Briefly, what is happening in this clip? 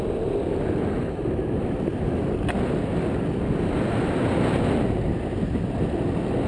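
Longboard wheels rolling fast over rough asphalt on a downhill run.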